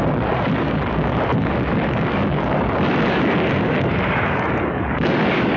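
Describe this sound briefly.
A night battle barrage of explosions and artillery fire.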